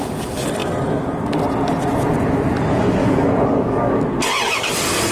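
1998 Dodge Ram pickup engine being cranked and starting, its starter fed through a wire jumped from the battery to bypass a suspect starter relay. The sound changes abruptly about four and a half seconds in.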